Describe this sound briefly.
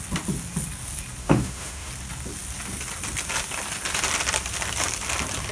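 Breaded chicken cutlets sizzling on a Blackstone 36-inch steel griddle, a steady fine crackle of frying.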